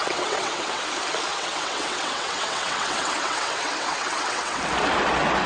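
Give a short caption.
A shallow mountain stream running over rocks.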